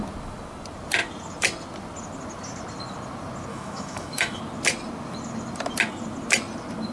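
Sharp metallic clicks from an opened 12-volt electromagnetic battery disconnect switch: its solenoid pulls the contact disc across the two main terminals and then lets it go. The clicks come about seven times, mostly in pairs about half a second apart.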